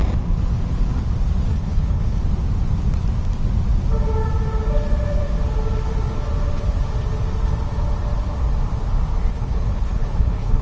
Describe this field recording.
23:03 Berlin, Tempelhofer Feld